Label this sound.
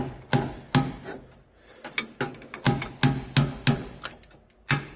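hammer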